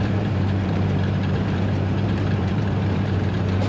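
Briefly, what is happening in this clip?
Case IH Maxxum 5140 tractor's diesel engine running steadily under load, driving a New Holland 570 small square baler.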